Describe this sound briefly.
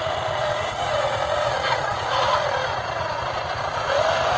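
Electric gear motors of a homemade RC tractor whining as it pulls a loaded trolley, the pitch wavering up and down with the load.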